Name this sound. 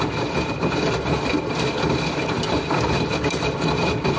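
hum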